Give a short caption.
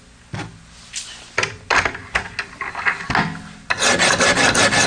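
A few clicks and knocks as sharpening stones are handled on a Wicked Edge guided knife sharpener.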